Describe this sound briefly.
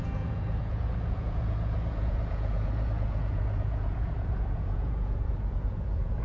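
Vintage farm tractor engines running steadily as tractors drive past one after another.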